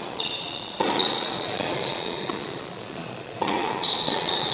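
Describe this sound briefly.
Tennis ball struck by rackets during a rally, each hit sharp and echoing through a large indoor hall, with high squeaks of shoes on the hard court between the shots.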